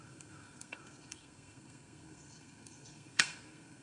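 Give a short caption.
Wood fire boiling a pan of maple sap.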